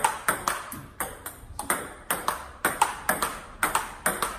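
Table tennis rally of quick backhand blocks: the ball clicks off rubber-faced bats and the table in a fast, even rhythm, about four to five sharp hits a second.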